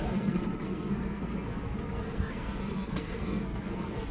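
Outboard motor idling steadily under a small boat, with wind and water noise around it.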